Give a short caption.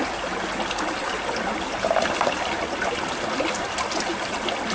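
Shallow stream trickling steadily over rocks, with scattered sharp clicks and knocks as freshwater pearl mussel shells and pearls are handled.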